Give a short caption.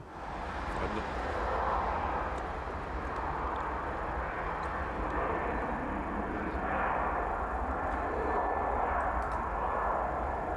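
Jet airliner engines running across an airfield: a steady rumbling roar that swells and eases.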